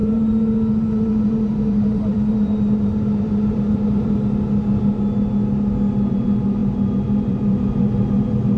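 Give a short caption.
Boeing 717's rear-mounted Rolls-Royce BR715 turbofan engines running while the airliner taxis, heard inside the cabin as a loud steady hum.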